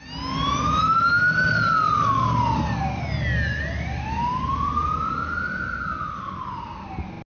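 Fire engine's wailing siren, its pitch rising and falling slowly twice, over the rumble of the truck's engine. The sound cuts off suddenly near the end.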